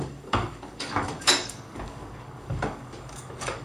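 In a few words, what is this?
door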